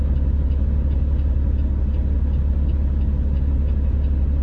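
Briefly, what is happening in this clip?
Heavy diesel machinery engines running steadily over a deep low rumble, with a faint, even ticking.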